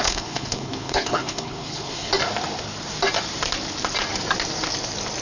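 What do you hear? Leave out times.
Butter sizzling and spattering in a cast iron skillet as hot butter is spooned over a bone-in ribeye, with scattered sharp pops and clicks.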